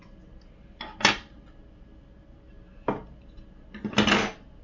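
3D-printed plastic printer parts clattering as they are handled and set down, in three short bursts about one, three and four seconds in.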